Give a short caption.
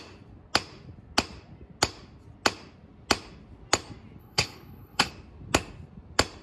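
Hand hammer forging a red-hot knife blade of aircraft bolt steel on a steel anvil block.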